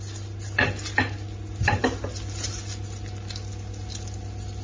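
A wooden rolling pin knocking against a granite countertop four times in the first two seconds as dough is rolled thin and the pin is set down, over a faint steady low hum.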